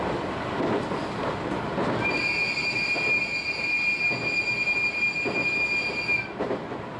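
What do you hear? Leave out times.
Running noise of a JR 719 series electric train car at speed, with wheels clacking over rail joints.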